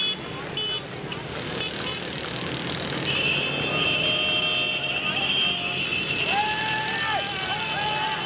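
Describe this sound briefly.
Many small motorcycles running together, with horns sounding in long held blasts that come and go and men's voices shouting over the engines.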